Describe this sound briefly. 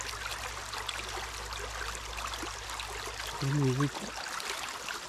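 Small shallow stream running over riffles: a steady rush of water.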